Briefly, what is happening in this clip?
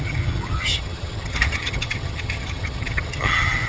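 Low wind rumble on the microphone with a few faint clicks and ticks from handling the fishing rod and lure while unhooking a cutthroat trout beside the boat.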